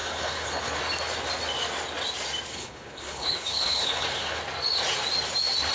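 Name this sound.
heavy machinery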